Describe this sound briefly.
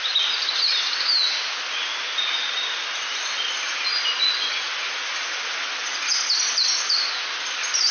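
Several birds chirping and singing all through, short quick calls and gliding notes over a steady hiss.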